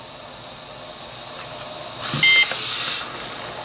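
Trilogy 100 ventilator giving a short beep as its detachable battery is pulled out, signalling that the battery is disconnected. The beep comes over about a second of hissing air that starts a little past halfway.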